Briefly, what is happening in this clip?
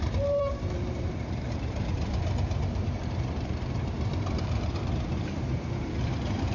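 Two Class 37 diesel locomotives with English Electric V12 engines working under power as they pull away with a snowplough, a steady low engine rumble.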